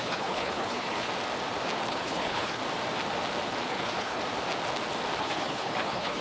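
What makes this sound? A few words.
noise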